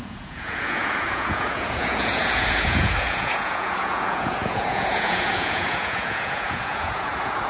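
Wind rushing across the microphone, growing stronger about half a second in, with one loud low buffet of a gust about two and a half seconds in.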